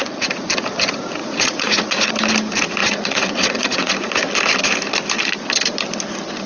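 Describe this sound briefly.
Socket ratchet clicking in quick runs as bolts are undone on a motorcycle frame, in several spells with short pauses, mixed with light clinks of tools and metal parts.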